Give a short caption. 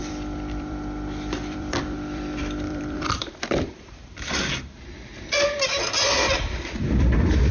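A steady machine hum with several tones runs.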